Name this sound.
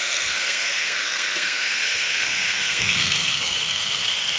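angle grinder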